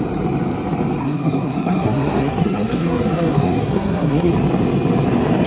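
Hand-held canister gas torch burning with a steady, low rushing flame noise as its flame is played over wet poured acrylic paint to heat it.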